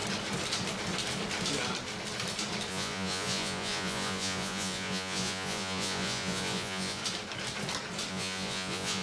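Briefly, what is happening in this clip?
Belt-driven horizontal milling machine running steadily under power feed, its gear cutter cutting a tooth in a gear blank held on a dividing head.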